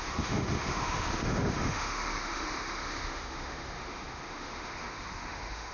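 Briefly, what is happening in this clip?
Intercity coach engines.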